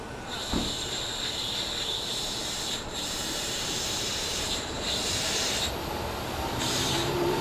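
Electric commuter train moving at the station: wheels on the rails give a steady rasping hiss. Near the end a motor whine rises in pitch as the train picks up speed.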